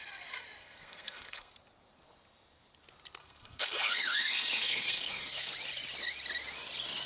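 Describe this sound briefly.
ARRMA Kraton 6S RC truck's brushless electric motor whining up and down in pitch through repeated bursts of throttle, mixed with the hiss of its tyres in dirt and gravel.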